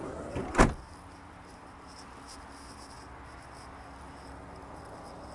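Minivan sliding side door rolling shut and latching: a short rumble ending in one loud thump about half a second in, then steady low background noise.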